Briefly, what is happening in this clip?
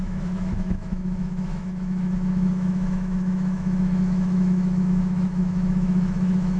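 Case IH tractor's diesel engine running steadily under load while the rotary hoe's spoked wheels churn and rattle through the soil.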